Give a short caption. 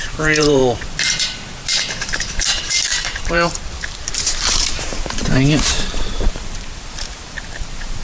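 Scattered sharp clicks, knocks and light metallic rattles of handling around a metal livestock creep feeder, with a few short wordless vocal sounds from a man, one falling in pitch.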